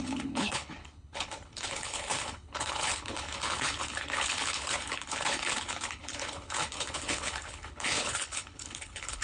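Stiff plastic packaging of a pantyhose package being worked open by hand with a small pointed tool, crinkling and crackling with many irregular sharp clicks.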